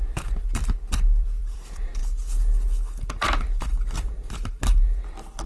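A deck of tarot cards being shuffled by hand, the cards flicking and snapping against one another in irregular strokes, with louder snaps about three and four and a half seconds in.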